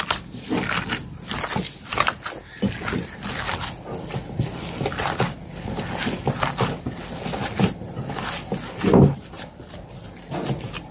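Hands kneading and squeezing a wet minced chicken kabab mixture with gram flour in a bowl: irregular soft squelching and crunching strokes. A single much louder thump about eight and a half seconds in.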